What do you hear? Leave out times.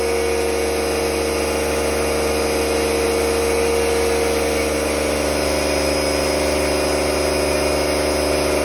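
Pump motor of a handpan hydroforming rig running steadily, building the water pressure that bulges the steel shell into shape. A steady hum whose tones waver slowly.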